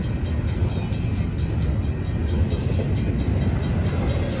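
Double-stack container well cars of a freight train rolling past close by: a steady, loud rumble of steel wheels on rail, with a rapid regular ticking on top, about five ticks a second.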